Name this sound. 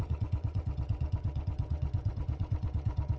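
motorcycle engine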